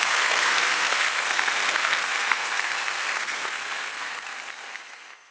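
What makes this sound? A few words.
applause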